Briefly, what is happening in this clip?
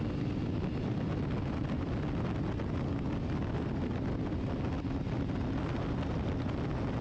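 Heavy wind rush on the microphone over the steady drone of a BMW S1000RR's inline-four engine, holding constant revs while cruising at about 210–220 km/h.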